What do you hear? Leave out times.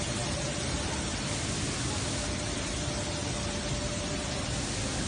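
Steady noise of a running maize flour milling plant's machinery, even and unbroken, with a faint steady tone through it.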